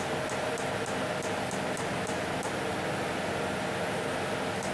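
Cold room refrigeration unit running with a steady hum. Over it come light ticks about four a second, pausing about halfway, as the up button on the Danfoss controller steps the setpoint up.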